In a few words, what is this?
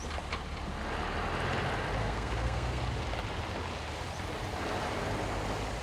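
road traffic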